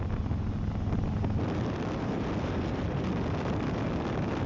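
Harley-Davidson motorcycle cruising on the road: a steady engine hum under wind rush on the microphone. About one and a half seconds in, the engine hum fades back and the wind rush takes over.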